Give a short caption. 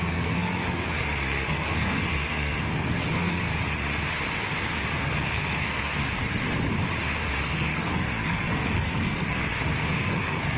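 Loud, steady rush of freefall wind blasting over a GoPro's microphone, with a churning low rumble.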